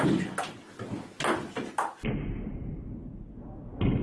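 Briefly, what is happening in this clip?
A table tennis ball clicking on the table and paddle as it is batted back and forth by a player and a cat.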